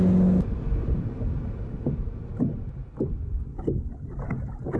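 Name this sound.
boat hull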